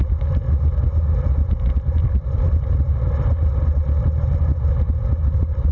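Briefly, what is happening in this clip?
Loud, steady wind rumble on the handlebar camera's microphone, together with road and tyre vibration, as a road bicycle rolls along asphalt at speed.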